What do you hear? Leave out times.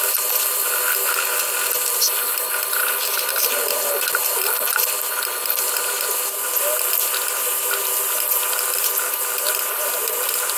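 Colored pencil scratching across drawing paper in short shading strokes, with scattered light clicks, over a faint steady electrical whine.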